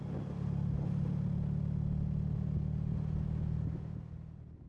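1966 MGB's 1.8-litre four-cylinder engine running at a steady cruising speed, heard from inside the open cockpit with road and wind noise. The sound fades out about four seconds in.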